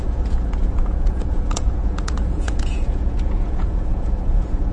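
Steady low road and engine rumble of a camper van driving along, heard from inside the cab, with a few short light clicks scattered through it.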